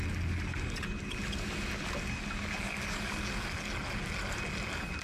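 Bow-mounted electric trolling motor running with a steady low hum and a thin whine, with a few faint clicks from hands working a baitcasting reel and line.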